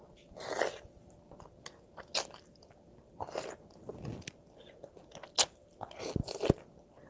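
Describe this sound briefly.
A child eating jjajangmyeon (black bean noodles) close to the microphone: irregular slurps of noodles and chewing, broken by sharp clicks, with a faint steady hum underneath.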